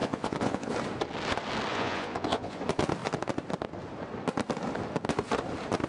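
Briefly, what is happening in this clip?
Aerial fireworks shells bursting.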